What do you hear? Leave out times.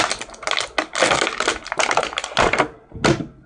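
A toy gift box being opened by hand: packaging rustling and tearing, with many clicks and knocks.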